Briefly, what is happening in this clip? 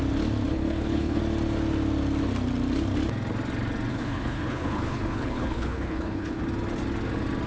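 A small engine running steadily, its pitch wavering up and down.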